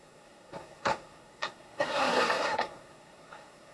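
Sliding paper trimmer cutting a strip off a sheet of scrapbook paper: a few sharp clicks, then the blade drawn along its rail through the paper for a little under a second, ending with a click.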